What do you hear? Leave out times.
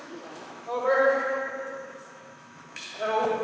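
A man's voice calling out short commands to a dog several times, echoing in a large hall.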